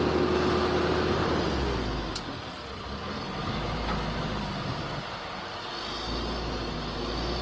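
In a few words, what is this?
backhoe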